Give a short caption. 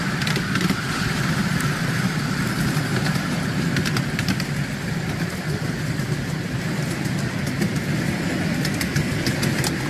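Miniature railway train running along the track, heard from an open passenger car: a steady rumble of wheels on rail.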